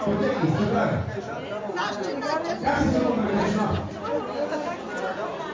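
Several people talking over one another at once: loud, overlapping chatter of a seated group.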